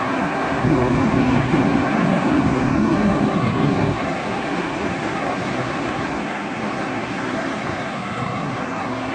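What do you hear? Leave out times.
Combine harvesters running while harvesting: a steady machine drone with a low hum that fades in places.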